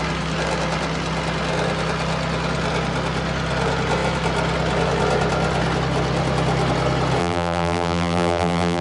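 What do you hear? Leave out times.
Engine of an Ecobeach self-propelled beach cleaner running steadily as the machine works through sand.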